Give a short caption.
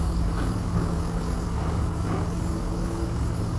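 Steady low machine hum with a constant low drone, and a few faint ticks and light scrapes over it.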